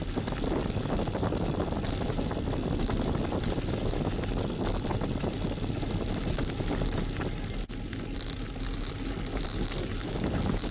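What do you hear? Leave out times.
Gravel bike rolling fast over a loose gravel track: tyre noise and rushing air, heard from a camera mounted on the bike.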